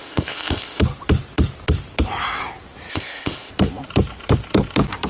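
A nail being hammered into a bamboo crosspiece, about nine sharp knocks at roughly three a second. After a short break near the middle come about ten quicker knocks that speed up toward the end.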